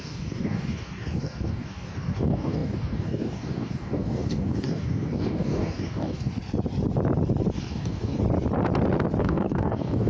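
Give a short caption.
Wind buffeting the phone's microphone: a loud, low rumbling that rises and falls in gusts.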